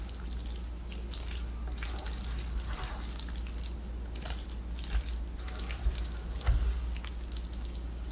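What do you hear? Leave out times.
Spatula stirring a wet quiche filling of sliced onions, bacon, cream and egg yolk in a bowl: faint, irregular wet squishing and clicking, with a few soft thumps.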